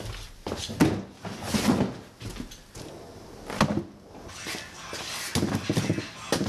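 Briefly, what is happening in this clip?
Cardboard shipping boxes being carried, handled and set down on a concrete floor: a string of sharp knocks and thumps, with cardboard rustling and scraping between them.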